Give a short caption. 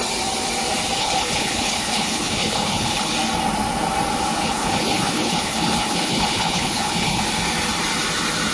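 Saddle tank steam locomotive standing in steam, a steady hiss of escaping steam.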